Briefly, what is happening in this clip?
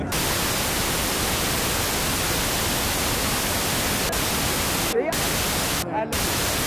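Loud, even static hiss that drowns out the crowd, switching on and off abruptly and dropping out briefly several times, when voices from the crowd come through.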